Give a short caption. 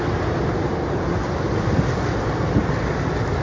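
Wind buffeting the microphone over the low rumble of an offshore supply vessel's engines as it manoeuvres astern through the harbour entrance.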